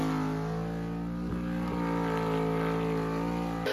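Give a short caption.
Burnout car's engine held at high revs while its rear tyres spin on the skid pad. The revs drop and climb back several times.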